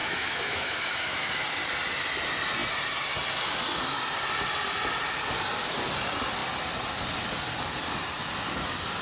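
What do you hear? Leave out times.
Steam locomotive hauling a train of Pullman coaches slowly past, with steam hissing and the coaches' wheels clicking over the rail joints.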